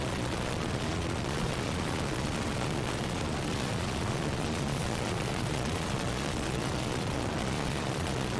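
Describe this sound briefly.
Motorcycle engine running steadily at cruising speed, with heavy wind rushing over the microphone.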